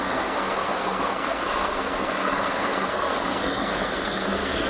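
Water pouring steadily through a lake's concrete overflow outlet under a metal grate, a continuous rushing.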